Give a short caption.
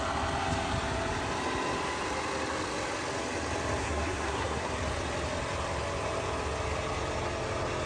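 Chevrolet Kodiak truck's engine idling steadily, running with the back half of its exhaust system removed.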